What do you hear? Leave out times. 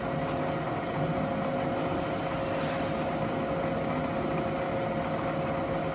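Vertical milling machine running slowly in back gear, power-tapping a spark plug thread through a floating tap holder.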